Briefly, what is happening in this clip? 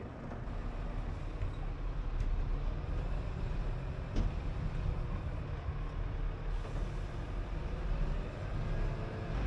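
Heavy diesel machinery running steadily.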